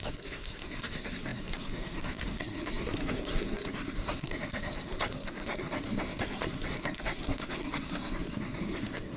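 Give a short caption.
A dog panting in quick, steady breaths, with scattered light clicks.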